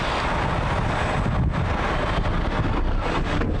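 Wind blowing across the microphone: a loud, uneven low rumble with hiss above it, with a voice coming in right at the end.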